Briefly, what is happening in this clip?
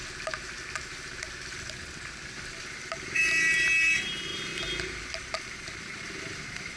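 Rain pattering, with drops ticking sharply on the GoPro housing, over a KTM RC's single-cylinder engine running low as the bike creeps along.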